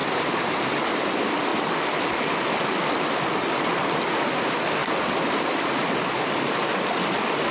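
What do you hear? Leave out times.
Mountain stream rushing over rocks and small rapids, a steady even rush of water.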